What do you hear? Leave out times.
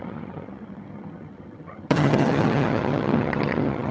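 Aerial firework shells bursting.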